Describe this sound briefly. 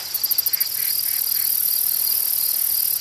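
A chorus of insects in a lakeside summer ambience.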